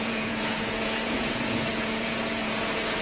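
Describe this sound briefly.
A running hydraulic waste-paper baler installation: a steady motor-and-pump drone under a constant hiss.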